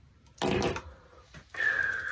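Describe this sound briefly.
Quick clicking and clattering of small hard plastic makeup items being handled and sorted through by hand.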